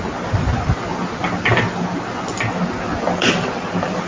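A few faint clicks and light taps over quiet room tone, the sharpest click about three and a half seconds in.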